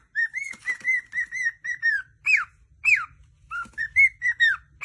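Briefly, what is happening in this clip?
Cockatiel whistling.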